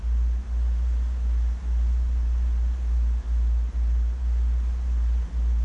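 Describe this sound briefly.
Steady, loud deep rumble of the tank's water and rising air bubbles, with frequent brief dips in level.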